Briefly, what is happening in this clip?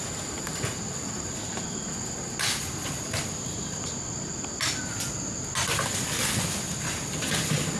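Steady high-pitched drone of rainforest insects, crickets or cicadas, with scattered crunches and snaps of footsteps and hands in dry leaf litter and bamboo twigs.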